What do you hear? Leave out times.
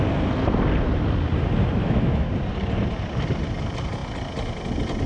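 Dirt bike engine running under way.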